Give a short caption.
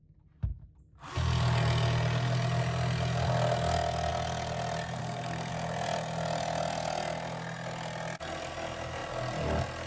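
Cordless jigsaw cutting through the cabin's wood wall siding in three long runs with short pauses between them, the motor running at a steady pitch under the rasp of the blade.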